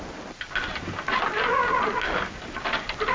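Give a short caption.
Wooden handloom at work.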